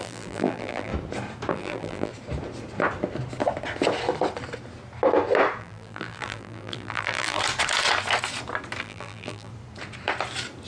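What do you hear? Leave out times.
Packaging being handled and opened.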